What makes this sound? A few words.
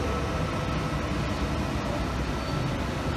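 train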